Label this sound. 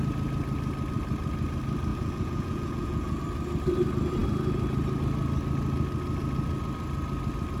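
car engine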